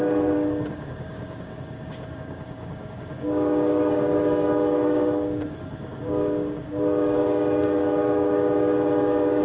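Passenger train's horn sounding a chord of several tones in four blasts (long, long, short, long), the pattern of a grade-crossing signal, heard from aboard over the steady rumble of the train running.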